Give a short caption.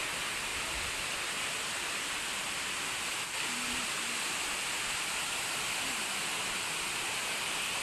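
Waterfall spilling down a rock face into a pool: a steady, unbroken rush of falling water.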